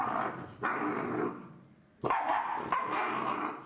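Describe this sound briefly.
English Bull Terrier puppy growling and barking in repeated bursts as it bites and paws at a coil-spring door stop, with a few sharp clicks from the metal spring being knocked.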